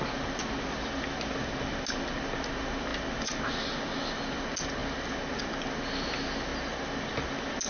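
Sharp clicks of small hard plastic pieces, a clear plastic candy-kit tray and stick being handled and tapped together: four or five separate clicks spread over several seconds. A steady low hum runs underneath.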